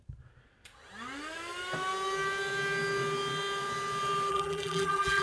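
WOLFBOX YD590G cordless handheld wet-dry vacuum switched on with a click about half a second in, its motor spinning up in a rising whine and then running steadily with a high-pitched whine.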